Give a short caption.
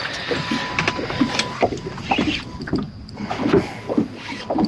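Scattered sharp knocks and clicks of fishing gear and movement in a boat, with a faint high tone that keeps coming and going.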